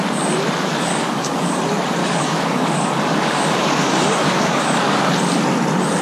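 Steady outdoor ambient noise, a continuous even rush, with a faint high chirp repeating about every two-thirds of a second.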